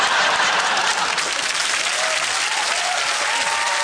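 Studio audience applauding steadily, with a few voices calling out over the clapping in the second half.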